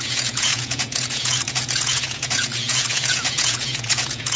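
Rapid, irregular clicking of a camera shutter, many clicks a second, over a low steady hum.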